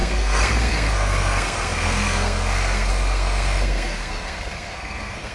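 Mercedes-Benz 711D camper van's diesel engine running as the van drives slowly, a steady low drone that drops away noticeably about four seconds in.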